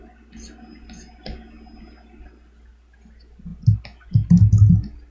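Computer input clicks and taps at a desk while drawing digitally: scattered faint clicks, then a cluster of dull taps about three and a half seconds in lasting around a second.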